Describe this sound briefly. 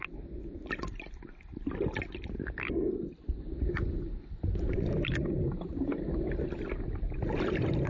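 Muffled underwater sound on a diver's camera, gurgling water with scattered clicks.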